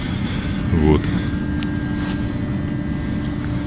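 Steady low hum of a small petrol engine running, with a constant tone over it from about a second in.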